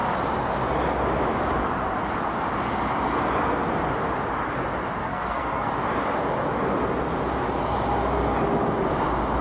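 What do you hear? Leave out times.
Steady motorway traffic: heavy lorries and cars passing, with tyre noise on the road surface and low diesel-engine rumble that swells several times as trucks go by.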